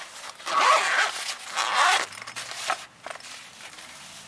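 Zipper on a canvas multimeter carry case being pulled open in two long strokes, about a second in and about two seconds in, followed by a couple of light clicks as the case is handled.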